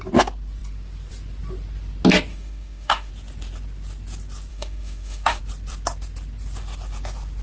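A few sharp clicks and knocks of utensils and containers being handled, the loudest about two seconds in, then a metal spoon scooping through dry chunky glitter flakes with a light rustle of small ticks.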